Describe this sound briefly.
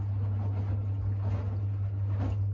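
Siemens iQ700 washing machine starting its final spin: the drain pump hums steadily while rinse water rushes out.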